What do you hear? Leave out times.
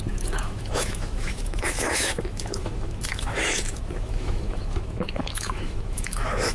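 Mouth sounds of a person eating soft durian flesh: wet chewing and lip-smacking, with many short clicks and a few louder wet smacks.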